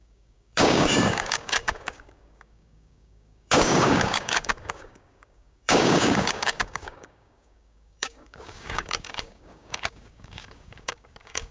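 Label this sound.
rifle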